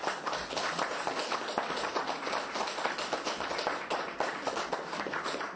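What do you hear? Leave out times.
An audience applauding, many hands clapping at once, dense and sustained.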